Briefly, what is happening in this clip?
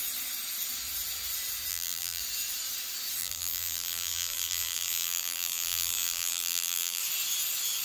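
Handheld electric angle grinder with its disc on a steel exhaust pipe, making a continuous high grinding screech with a faint motor whine. It eases off briefly a few times as the disc is lifted from the metal.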